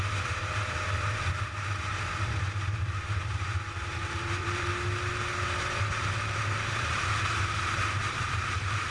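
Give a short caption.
McLaren 570GT cruising at highway speed, heard onboard: a steady drone of engine, tyre and wind noise, with a few faint tones slowly rising in pitch.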